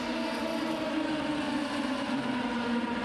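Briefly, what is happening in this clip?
Several open-wheel single-seater race cars running at speed on the circuit. Their engine notes blend into a dense, steady drone, with pitches drifting slightly as cars pass.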